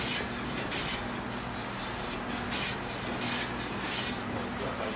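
Electric deli meat slicer running with a steady hum as it slices capocollo, with a brief swish repeating every second or so as the blade cuts each slice.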